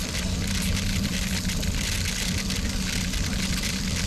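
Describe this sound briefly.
Steady wind noise on a bike-mounted camera's microphone, with bicycle tyres rolling fast over a loose gravel road at about 20 mph.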